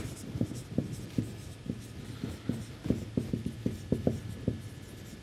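Marker pen writing on a whiteboard: faint, irregular short strokes and taps, a few each second, as letters are drawn.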